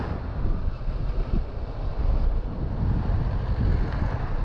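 Wind buffeting a motorcycle-mounted microphone while riding at town speed, a loud rough rumble with the bike's engine running underneath.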